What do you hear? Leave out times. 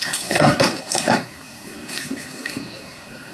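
Handling noise from a smartphone and its retail box and packaging: a scatter of short, irregular rustles, light clicks and scrapes.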